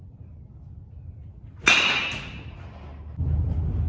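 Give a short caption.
Baseball bat striking pitched balls in a batting cage.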